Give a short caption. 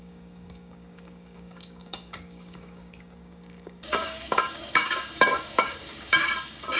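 Dishes and cutlery clinking and knocking in quick, irregular strikes, after a faint steady hum.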